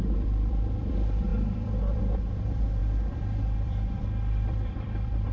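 Sportfishing boat's engine running underway: a steady low drone, with water washing along the hull.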